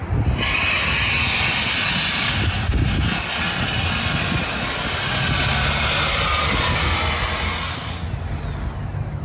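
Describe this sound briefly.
A vehicle engine running with a low rumble.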